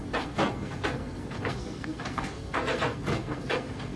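A series of irregular light clicks and knocks, a few a second, over a low steady hum.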